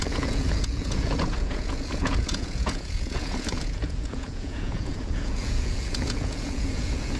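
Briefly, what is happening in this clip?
Mountain bike descending a downhill trail: tyres and frame clattering and rattling over the ground, over a heavy rumble of wind on the microphone.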